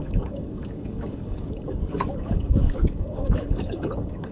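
Steady low rumble of wind and sea around a small fishing boat, with a few dull thumps around the middle.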